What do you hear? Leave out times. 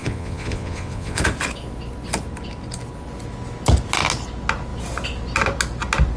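Irregular small clicks and taps of a magnetic Phillips screwdriver working the ink-damper screws on an Epson 8550 printhead carriage, with a few louder clicks in short clusters and the odd clink of a small metal screw.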